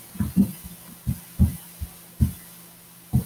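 Keys being typed on a computer keyboard: short, soft thumps at irregular intervals, about two a second, over a faint steady hum.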